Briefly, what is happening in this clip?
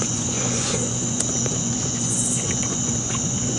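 Steady chorus of night insects, a continuous high trill, with a faint low hum underneath.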